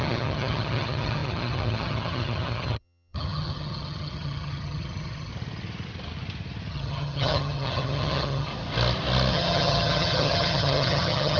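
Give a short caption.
Farm tractor's diesel engine running under load, hauling a trolley heaped with sugarcane.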